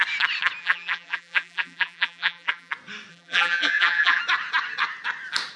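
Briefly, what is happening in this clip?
A man's loud, high-pitched hysterical laughter.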